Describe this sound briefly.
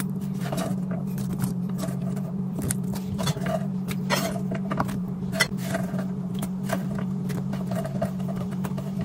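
Pan of chicken soup simmering on a cooktop: irregular small pops and ticks over a steady low hum.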